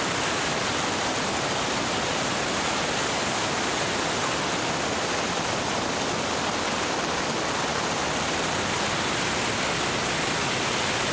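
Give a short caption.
Steady rush of wind noise over the microphone of a camera mounted outside, under the belly of a Cessna 205 moving fast on the runway.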